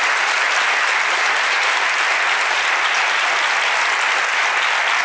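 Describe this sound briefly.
Television studio audience applauding steadily: dense, even clapping from a large crowd.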